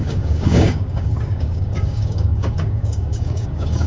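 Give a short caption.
Scattered light clicks and knocks from platform mule heels being walked in.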